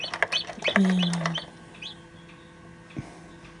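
Newly hatched chick peeping in quick short cheeps for the first second and a half, then a steady low hum from the incubator with a single click about three seconds in.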